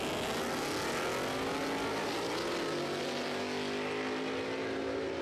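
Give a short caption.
A Mustang drag car accelerating hard down the strip after launching off the line, its engine loud and climbing steadily in pitch through the gears.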